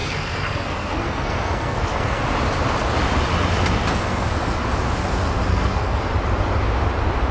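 Boeing 787-9 airliner's Rolls-Royce Trent 1000 turbofans running at low taxi thrust as the jet turns onto the runway: a steady jet rumble with a broad hiss, slowly growing louder.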